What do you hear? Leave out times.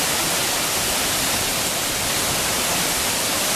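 A tall multi-strand waterfall falling onto rocks: a loud, steady, even rush of water, strongest in the hiss range, with no change.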